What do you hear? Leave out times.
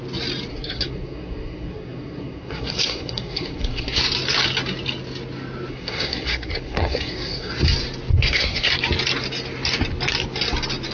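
Hand-handling noises from a small magnetic C-core assembly: scratching and rustling of plastic coil bobbins and magnet wire, with sharp clicks and knocks of the core pieces and magnets.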